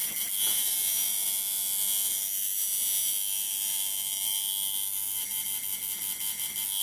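Coil tattoo machine buzzing steadily as it works ink into skin, its buzz wavering and stuttering about two-thirds of the way in.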